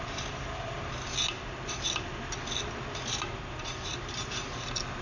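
A flat scraper blade scraping caked grime off the cast aluminium case of a Turbo Hydramatic 350 automatic transmission, in short irregular strokes with a few sharper scratches.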